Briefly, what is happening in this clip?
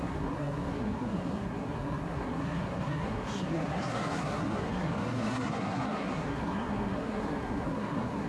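Steady road and engine rumble heard from inside a moving car's cabin.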